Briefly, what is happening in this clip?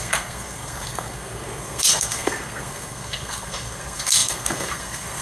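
Scissors snipping through a carrot.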